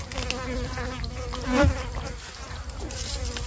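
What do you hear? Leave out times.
Stray cats lapping milk and chewing raw fish from bowls.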